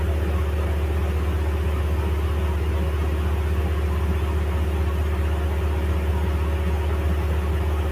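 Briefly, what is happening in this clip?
Steady low mechanical hum, like a motor or appliance running, with no change in level or pitch.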